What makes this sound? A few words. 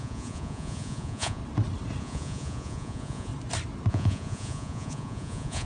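slime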